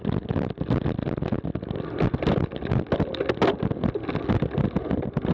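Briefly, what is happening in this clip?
A cyclocross bike ridden in a race, heard from a camera mounted on the rider or bike: a steady tyre and wind hum on smooth pavement.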